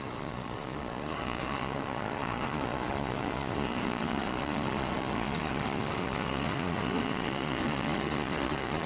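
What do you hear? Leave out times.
Street traffic.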